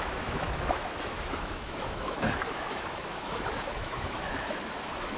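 Choppy lake water lapping and splashing against shoreline rocks, with wind buffeting the microphone.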